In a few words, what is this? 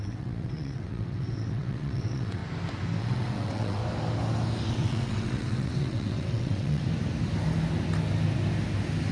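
road noise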